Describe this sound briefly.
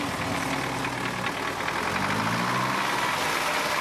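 Off-road vehicle engines running and revving.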